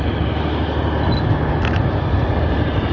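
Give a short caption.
Diesel locomotive slowly pushing a Soyuz rocket on its rail transporter car, a steady low rumble of engine and rolling wheels, with a few faint sharp clicks.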